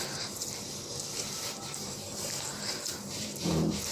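Hands kneading soft, sticky yeast dough in a glass bowl: faint squishing and pressing with a few light ticks. A brief low sound comes shortly before the end.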